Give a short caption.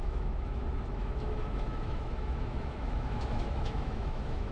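VDL city bus driving, heard from the driver's seat in the cab: a steady low rumble of engine and road noise, with a faint whine that rises and falls slightly with speed and occasional small clicks.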